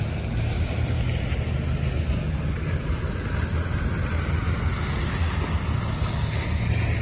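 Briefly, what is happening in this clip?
Fountain water splashing steadily into its stone pool, with wind rumbling on the phone's microphone.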